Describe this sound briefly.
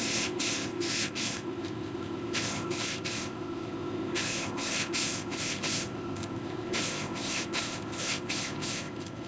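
Spray paint hissing in short, quick bursts, in runs of about four to seven with brief pauses between, over the steady hum of a spray booth's exhaust fan.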